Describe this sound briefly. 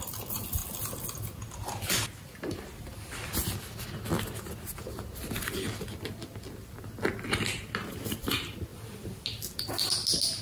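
Small handling sounds as glitter is shaken and poured from little containers onto a tray of beads and sequins: short hissing bursts with scattered clicks and taps of containers.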